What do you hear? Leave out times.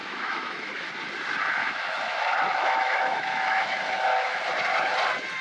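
Eurocopter AS365 Dauphin twin-turbine helicopter lifting off and climbing away, running loud and continuous with the level swelling and dipping as it passes.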